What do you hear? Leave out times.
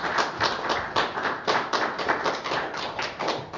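A small audience applauding, with the separate claps easy to pick out.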